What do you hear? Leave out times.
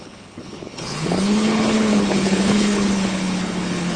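John Deere 8130 tractor's six-cylinder diesel engine running under load as the tractor pulls a field cultivator past.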